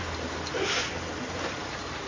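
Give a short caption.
Game-drive safari vehicle's engine running with a steady low rumble.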